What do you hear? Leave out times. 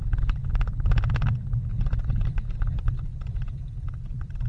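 A vehicle driving on a bumpy dirt road, heard from inside the cab: a steady low rumble of engine and tyres, with frequent short rattles and knocks as it rolls over the rough surface.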